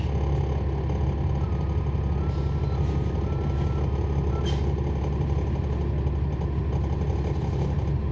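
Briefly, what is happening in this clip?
Cabin sound of a 2012 NABI 40-SFW transit bus, its Cummins ISL9 inline-six diesel running with a steady low hum.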